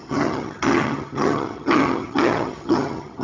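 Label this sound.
scissors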